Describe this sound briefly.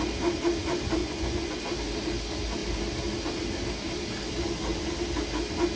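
Creality Ender 3 V3 KE 3D printer printing: steady fan hiss and hum.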